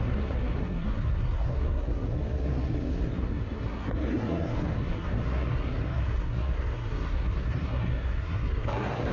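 Heavy wind rumble on the microphone over a motorcycle engine running steadily at road speed. Near the end a steady higher hum of several tones joins in.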